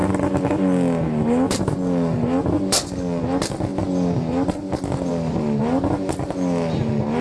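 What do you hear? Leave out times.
Nissan Skyline R32 engine revved hard over and over.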